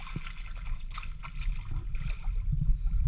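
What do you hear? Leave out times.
Water sloshing and splashing as a person wades in a muddy creek and digs with his hands at the mud and roots of the bank. The splashes come in several spells.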